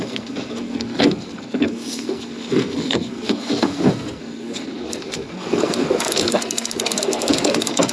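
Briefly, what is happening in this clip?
Boat's outboard motor idling with a steady low hum.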